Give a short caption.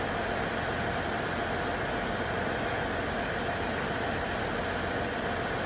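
Diesel railcar idling, a steady, even drone.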